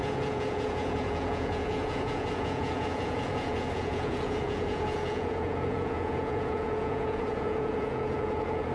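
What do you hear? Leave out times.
Two CC202-class diesel-electric locomotives hauling a tank-wagon train at walking pace, their engines running with a steady drone and a whine that slowly rises in pitch.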